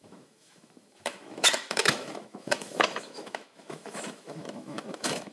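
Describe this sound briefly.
Cardboard shipping box being handled and unpacked: scattered rustles, scrapes and knocks.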